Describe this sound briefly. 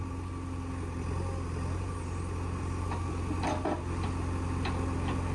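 JCB 3DX backhoe loader's diesel engine running steadily.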